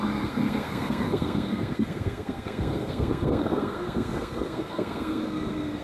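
Hamburg S-Bahn electric multiple-unit train passing close by: a continuous rumble of wheels on the rails with a faint steady electric whine and a few short clacks.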